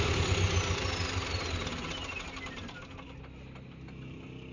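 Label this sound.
diesel engine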